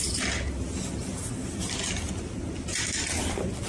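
Light handling noises from an RC model airplane and its radio transmitter being picked up and moved: two short bursts of soft clicks and rustling, one near the start and one about three seconds in.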